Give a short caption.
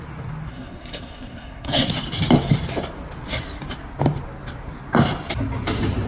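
A few sharp, light knocks and clicks of wood pieces and hand tools being handled at a workbench.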